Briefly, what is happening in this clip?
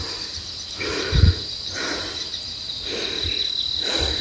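Insects trilling steadily in one unbroken high tone.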